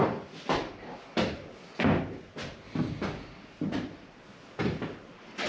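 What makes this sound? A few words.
footsteps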